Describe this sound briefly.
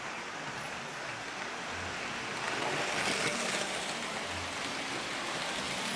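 00 gauge model trains running on the layout: a steady whir and rumble of small electric motors and wheels on the track.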